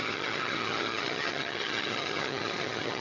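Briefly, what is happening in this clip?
Beef brisket searing in a hot cast iron skillet, sizzling steadily.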